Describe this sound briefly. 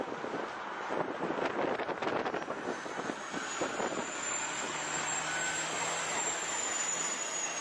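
Helicopter running: a steady rushing drone of engine and rotor noise.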